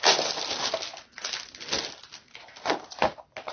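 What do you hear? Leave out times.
Packaging of a diamond painting kit being handled and opened, crinkling in irregular bursts.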